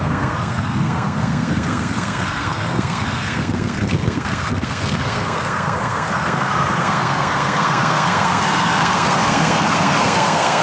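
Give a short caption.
Homemade jet engine built from a turbocharger, running steadily: a constant high whine over a loud rushing exhaust blast.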